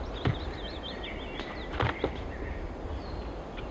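A songbird singing a quick run of high warbling notes over a steady outdoor background, with two sharp knocks, one about half a second in and a louder one about two seconds in.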